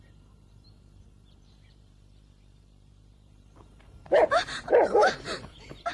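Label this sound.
dog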